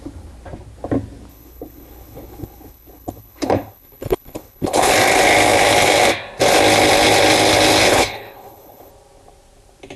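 Cordless impact driver hammering a GE washer's reverse-thread hub nut tight through a 90 ft-lb torque-limiting extension and 1-5/16-inch socket, in two runs of about a second and a half each with a short break between. A sharp click comes about a second before the first run.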